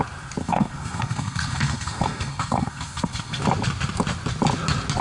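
A paintball player's running footsteps on grass and dirt, about two footfalls a second.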